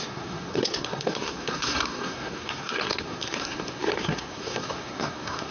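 Irregular sharp clicks and knocks of a dishwasher's plastic circulation pump and heater element assembly being handled and pushed into place in the machine's frame.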